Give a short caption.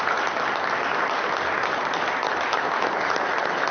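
Applause from a chamber full of legislators: many people clapping steadily at an even level.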